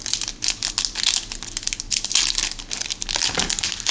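Foil wrapper of a Yu-Gi-Oh trading card booster pack crinkling and tearing as it is pulled open by hand, a continuous run of irregular crackles.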